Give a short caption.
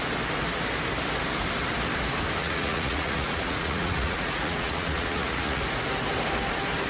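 Heavy rain falling steadily on open ground.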